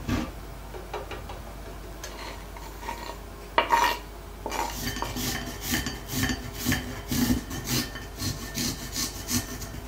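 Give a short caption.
Garlic cloves being grated on a fine rasp grater over a ceramic dish.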